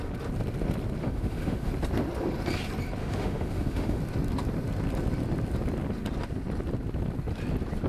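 Wind buffeting the microphone over the steady rumble of an alpine coaster sled running at speed along its tubular steel rails.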